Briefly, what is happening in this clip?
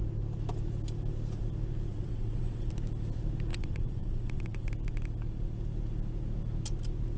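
Steady engine and tyre rumble of a Citroën C1 heard from inside the cabin while cruising at an even speed.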